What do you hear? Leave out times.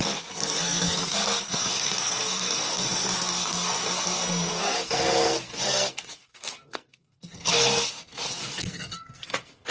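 Hukan RH2900BL 21 V cordless brushless rotary hammer boring a hole through a plastered masonry wall with a hollow core bit.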